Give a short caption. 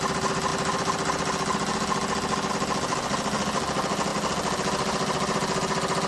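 Restored 1929 Meccano toy steam engine running under steam, a rapid, steady mechanical clatter and chuff.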